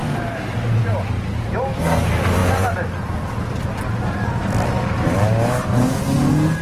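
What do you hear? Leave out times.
Toyota Altezza SXE10's engine revving up and falling off again and again as the car is driven hard around a cone course.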